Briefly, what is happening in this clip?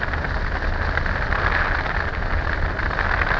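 Rushing wind from the airflow of gliding flight buffeting a camera microphone mounted on a hang glider's frame.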